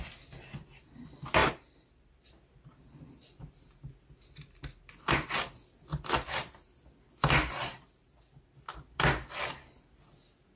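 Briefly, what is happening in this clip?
Kitchen knife chopping a green bell pepper on a plastic cutting board: a slow, uneven series of sharp knife strikes against the board.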